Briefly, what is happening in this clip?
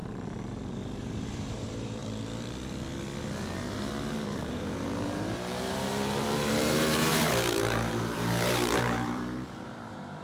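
Small single-cylinder dirt bike engines running as the bikes are ridden along the street.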